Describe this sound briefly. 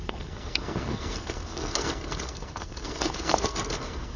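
Close-miked chewing and biting of turkey bacon and eggs, wet mouth sounds with irregular crunches, and a few sharp clicks over a steady low rumble.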